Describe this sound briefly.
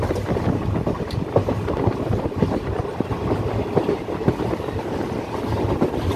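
Train running along the track, heard from on board: a steady rumble of wheels on rail with frequent clicks and knocks.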